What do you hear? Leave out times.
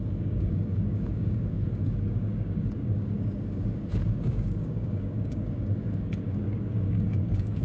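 Car driving at low speed, its steady low road and engine rumble heard from inside the cabin.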